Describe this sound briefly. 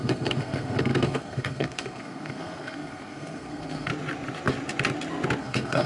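Small cross-head screwdriver fastening screws into a laptop's plastic bottom cover: scattered, irregular small clicks and ticks of metal on plastic, some coming in quick clusters.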